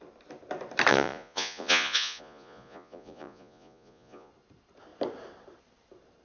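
Knocks and scrapes of a screwdriver, screws and a plastic carry handle being handled against a plastic kayak hull. A cluster of sharp knocks comes from about one to two seconds in, with one more knock near the five-second mark.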